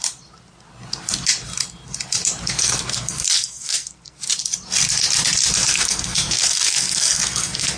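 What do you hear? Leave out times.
Cellophane wrapper on a Bicycle playing-card box crinkling and tearing as it is peeled off and handled, in bursts of crackling with short pauses between.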